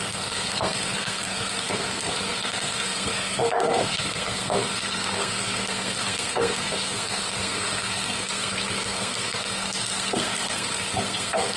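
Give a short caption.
Chopped onion, garlic and dried red chilli sizzling in hot oil in a frying pan, a steady hiss. A wooden spoon stirs them, knocking and scraping against the pan a few times.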